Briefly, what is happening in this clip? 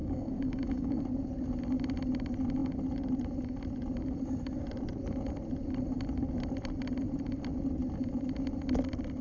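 Mountain bike being ridden along a trail: a steady hum with a low rumble underneath, and scattered clicks and rattles as the bike goes over the ground.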